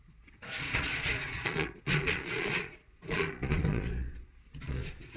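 Perforated aluminium steamer rack scraping and clattering against the inside of a large aluminium tamale pot as it is lowered in and pushed into place, with a heavier knock about three seconds in.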